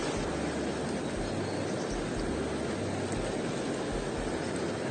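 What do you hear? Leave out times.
Steady rushing of river water, with the low rumble of wind buffeting the microphone.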